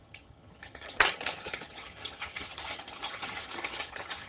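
A small clear plastic parts bag crinkling and rustling as it is handled, after a sharp click about a second in.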